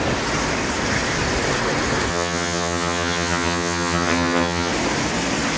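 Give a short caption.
Two spirit-fired Falk live-steam locomotives double-heading a tinplate O gauge freight train on metal track.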